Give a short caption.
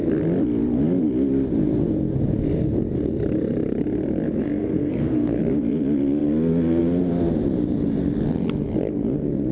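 Motocross bikes racing, engines revving up and down over and over as riders work the throttle and gears, with several pitch rises and falls.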